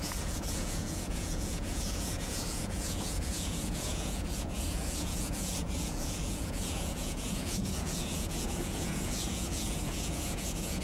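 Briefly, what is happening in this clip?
Blackboard duster wiping chalk off a chalkboard in quick back-and-forth strokes, a dry rubbing hiss.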